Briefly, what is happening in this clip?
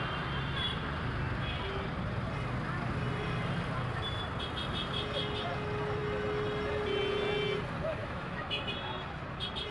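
Busy street traffic: bus and other vehicle engines running, with horns sounding.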